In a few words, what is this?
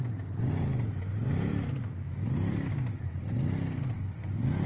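UTV engine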